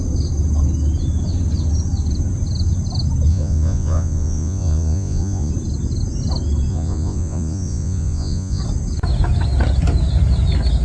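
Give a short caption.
Outdoor country ambience dominated by insects: a steady high-pitched drone and rapid repeated chirping over a low rumble.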